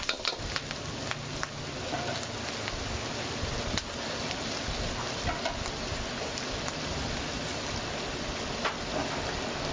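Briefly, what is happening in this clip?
Fried rice being stir-fried: steady sizzling, with rapid scraping and clanking of a metal utensil against the cooking pan.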